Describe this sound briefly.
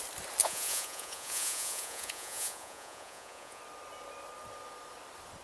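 Footsteps swishing and rustling through long meadow grass.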